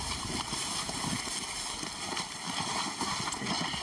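Irregular footsteps, shuffling and knocks of several people carrying a heavy sedated lion and setting it down on the ground.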